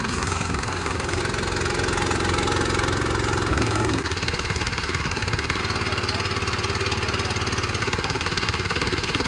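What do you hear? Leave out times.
Small petrol engine of a Hyundai walk-behind single-drum compaction roller running steadily.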